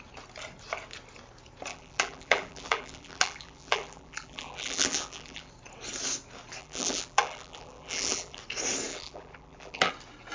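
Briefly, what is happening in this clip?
Spoons and chopsticks clinking and scraping on plates while noodles are served and eaten: many short, irregular clicks, with a few longer swishing sounds mixed in.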